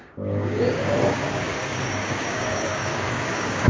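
Kärcher wet-and-dry vacuum switched on with a click, its motor spinning up and running steadily, then switched off with a loud thud like a big bass drum near the end. The thud is the filter clean at shutdown, which by all accounts shakes debris loose from the filter.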